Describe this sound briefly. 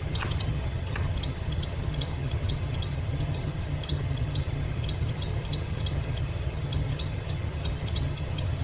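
Computer mouse clicking repeatedly in light, irregular clicks.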